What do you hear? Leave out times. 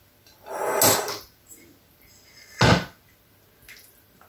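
Kitchenware being handled: a sharp knock as a glass bowl is set down on a wooden cutting board, a longer clatter of a stainless steel mixing bowl being lifted with a spatula, and another sharp knock of the spatula and bowl, with quiet gaps between.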